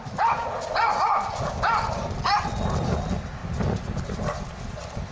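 Small dogs yapping: about five high, sharp barks in quick succession over the first three seconds, then they stop.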